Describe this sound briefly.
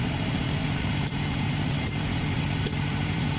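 A machine running steadily, a low, even drone with a few faint clicks over it.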